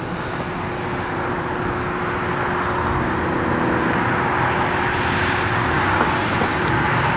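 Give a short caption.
Steady vehicle and road traffic noise, with scattered light clicks.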